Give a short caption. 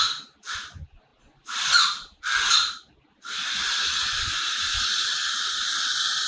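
The small geared DC motors (BO motors) of a homemade robot car whir in short bursts.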